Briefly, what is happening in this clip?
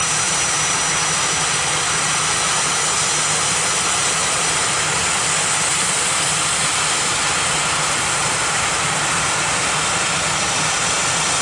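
Jet airliner engines running steadily, a rushing hiss with a thin high whine on top that holds an even level.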